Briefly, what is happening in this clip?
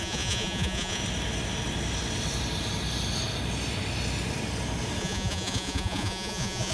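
Fire engine diesel engine running steadily, a low drone with a regular throb and a faint steady whine above it.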